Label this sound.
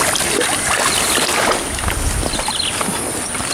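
fish splashing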